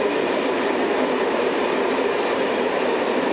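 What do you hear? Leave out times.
Passenger train of SNCF Corail coaches rolling past along a station platform: a steady rumble and rush of wheels on rails with some clickety-clack.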